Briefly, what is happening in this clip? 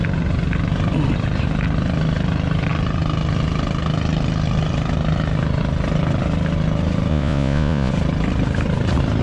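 A steady low engine drone that holds an even pitch throughout, with a rumble beneath it.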